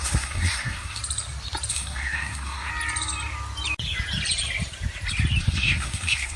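Small birds chirping and calling over and over, over a steady low rumble.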